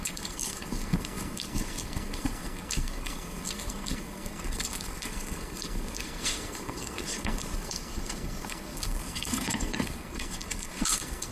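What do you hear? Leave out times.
Close-up eating sounds.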